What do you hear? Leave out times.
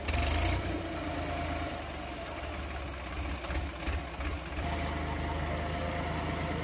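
Massey Ferguson tractor's three-cylinder diesel engine running under load while the tractor is bogged in deep mud.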